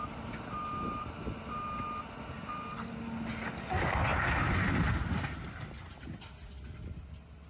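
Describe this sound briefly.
Demolition of a concrete-block building by a hydraulic excavator.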